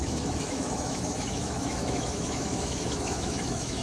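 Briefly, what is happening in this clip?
Water swirling and churning steadily in a glass-cylinder vortex fountain, driven by a pump at its base.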